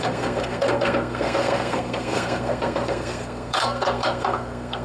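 Phillips screwdriver turning screws out of the sheet-metal front of a Behmor 1600 roaster's chamber: light scraping and small metallic clicks, with a cluster of sharper clicks near the end.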